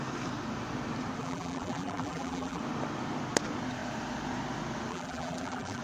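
Steady background noise, with a single sharp click about three seconds in as the Xerox fuser assembly is handled.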